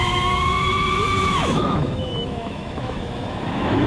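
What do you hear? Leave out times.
FPV quadcopter's brushless motors (iFlight Xing-E 2207 1700KV) with folding propellers, whining as heard from the onboard camera.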